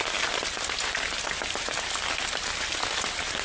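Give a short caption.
Steady rain, with many close drops ticking sharply, heard from under a tarp.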